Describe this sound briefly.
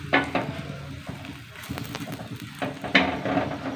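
Aloo paratha sizzling faintly in oil on a tawa over a low flame, with a steel spoon pressing and scraping on it a few times.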